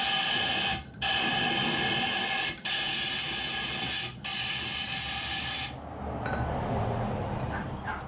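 Loud hissing jet of pressurised air or spray with a faint steady whistle in it, in four bursts separated by short breaks. It stops about two-thirds of the way through, leaving quieter workshop noise.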